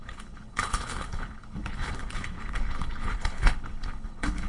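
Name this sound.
plastic bag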